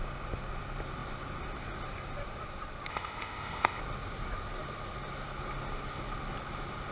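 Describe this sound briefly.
Outboard motor pushing a small aluminium boat along at speed, a steady hum with water rushing past the hull and wind on the microphone.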